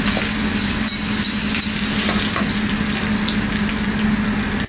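Chopped onion sizzling in hot oil in a black steel wok, with a few sharp clicks in the first two seconds. The sizzle cuts off suddenly just before the end.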